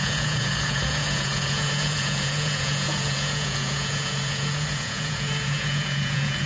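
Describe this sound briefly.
The sealed motor and plastic worm drive of a Hornby R.077 GWR 0-4-0 tank locomotive chassis running on a rolling road: a steady motor hum with a higher whir over it. It runs smoothly.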